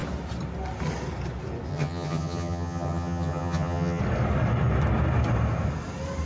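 A motor's low rumble, swelling for a couple of seconds past the middle, while a line hauls a marine engine up out of the hull. Scattered clicks and knocks are heard over it.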